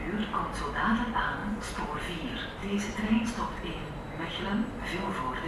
[Zoom H4n Pro] Platform at Mechelen-Nekkerspoel train station.